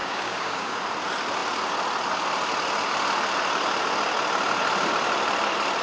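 City street traffic: a steady rush of passing motor vehicles at an intersection, swelling slightly toward the middle and later part, with a faint steady whine near the end.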